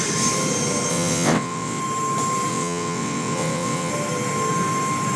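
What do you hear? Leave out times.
Automatic tunnel car wash heard from inside the car: water spray and soft-cloth curtains washing over the car, with steady machinery noise and a constant whine. A few sharp knocks break in.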